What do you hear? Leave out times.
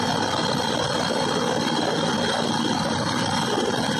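Helicopter in cruise flight heard from inside the cabin: steady engine and rotor noise, unchanging throughout.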